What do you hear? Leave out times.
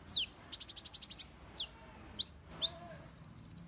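Van Hasselt's sunbird singing: a busy run of high, thin notes, sharp downward-sweeping chips alternating with short, fast trills, repeated in quick bursts.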